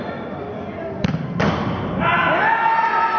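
An indoor soccer penalty kick: a sharp thud of the ball being struck, then a second impact about a third of a second later as the ball reaches the goal end. Voices of people in the hall rise soon after.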